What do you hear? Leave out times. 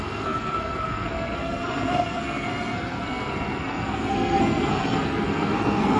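SBB double-deck electric train rolling out of the station.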